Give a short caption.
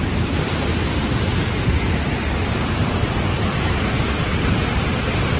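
Waterfall plunging into a rocky plunge pool, heard close up: a steady, loud rush of falling and splashing water.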